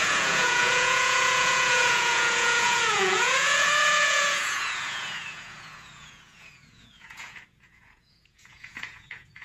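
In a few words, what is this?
electric drill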